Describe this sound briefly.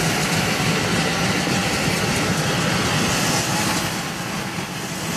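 KRL Commuterline electric multiple unit running past on the rails. The wheel-on-rail noise grows steadily louder.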